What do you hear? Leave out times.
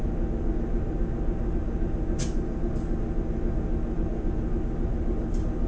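Diesel train engine idling while the train stands still: a steady drone with a constant hum, with scattered sharp clicks over it.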